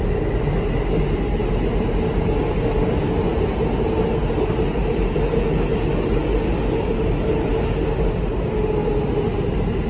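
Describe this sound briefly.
R160B Siemens subway train running at speed: a steady, loud rumble of wheels on rail with faint steady motor tones over it.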